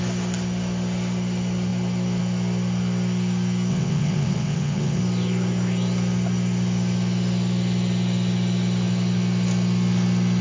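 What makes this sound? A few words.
television set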